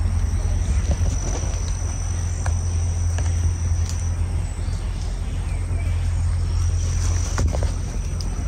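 Insects singing a steady, thin, high-pitched note over a low rumble. There are a few faint clicks, and a soft thump about seven and a half seconds in.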